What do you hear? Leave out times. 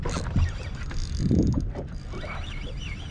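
Wind buffeting the microphone and water slapping against the hull of a small fishing boat on open sea.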